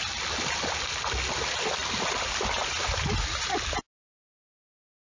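Steady hiss of a pond fountain's spray falling on the water, which cuts off abruptly to dead silence about three and a half seconds in.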